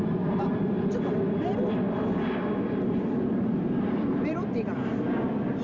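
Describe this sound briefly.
An airplane flying overhead: a loud, steady low drone.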